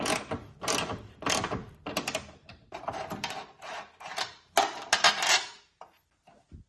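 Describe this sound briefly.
Hand tool turning a bolt to draw a nutsert flush into steel sheet metal, with a bolt, nut and washers used as a makeshift dimple die.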